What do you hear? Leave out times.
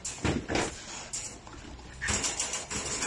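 A dog moving into a wire crate and settling down on its cushion: scattered claw clicks and light knocks.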